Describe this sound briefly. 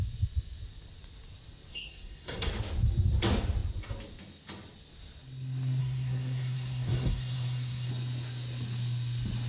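Metal door of a gas pressure regulating station kiosk being unlatched and swung open, with several sharp clicks and clunks.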